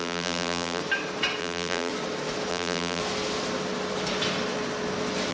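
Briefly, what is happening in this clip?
Steady running noise of coffee roasting machinery, a continuous whirring hum with a low and a mid tone held throughout.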